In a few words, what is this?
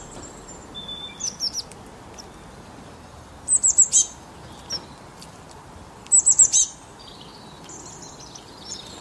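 songbird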